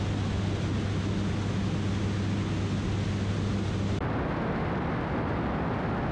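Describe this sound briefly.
Pilatus Porter's engine and propeller running steadily in flight, a constant low drone with rushing air noise.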